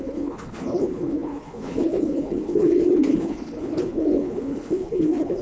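Domestic pigeons cooing over and over, low warbling coos coming in phrases about a second long.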